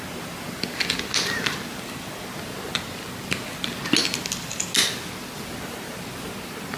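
Light clicks and taps of hands handling a glass dropper bottle and its screw-on dropper cap. A few come about half a second in, and a quick cluster between three and a half and four and a half seconds in ends in the loudest click.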